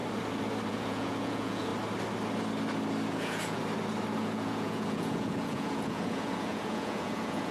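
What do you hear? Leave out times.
Keihan 800 series electric train pulling away and gathering speed, heard from inside the driver's cab: low steady motor and running hum.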